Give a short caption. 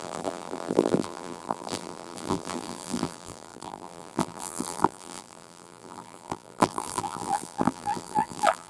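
Wild turkey gobblers gobbling: rapid rattling calls several times.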